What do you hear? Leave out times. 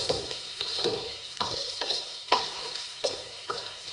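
Wooden spatula scraping and tapping against a metal wok in quick, irregular strokes while stir-frying chicken and greens, over a faint sizzle.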